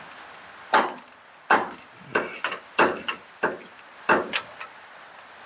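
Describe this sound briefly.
Wrench clicking and clinking against metal while bolts at the front of a Ford Model T's torque tube are undone.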